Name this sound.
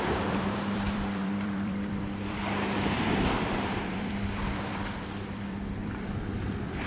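waves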